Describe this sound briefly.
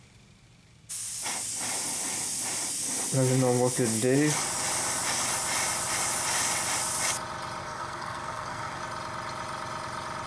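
Iwata Eclipse HP-CS airbrush with a 0.3 mm needle spraying acrylic paint.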